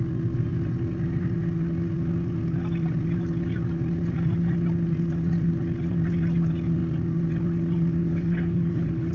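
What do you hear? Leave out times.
A small homebuilt river boat's motor running at a steady pitch while under way.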